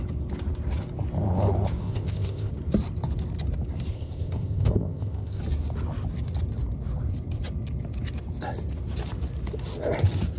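Cavalier King Charles spaniel tugging and mouthing a plush toy held in a hand, with scattered soft clicks and scuffs and a few brief dog sounds.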